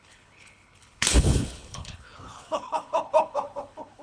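An exploding target, hit by an air-rifle pellet, goes off about a second in: one sudden, loud blast with a deep boom that dies away within half a second.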